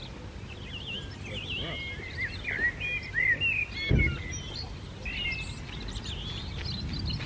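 Birds chirping and singing, with a car door shutting with one thud about halfway through.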